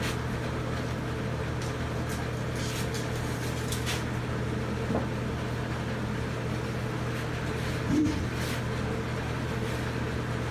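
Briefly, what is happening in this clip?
Steady machine hum over an even hiss.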